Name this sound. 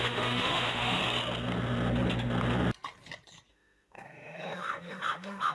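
dog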